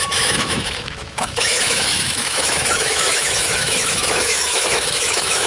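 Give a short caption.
Rampage Road Rustler 4x4 remote-control toy ATV driving, its small electric motor and plastic gears whining loudly and steadily.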